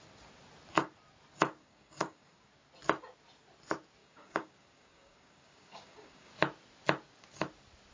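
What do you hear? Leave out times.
Kitchen knife chopping garlic cloves on a plastic cutting board: sharp blade knocks on the board, about a dozen in all, in two runs.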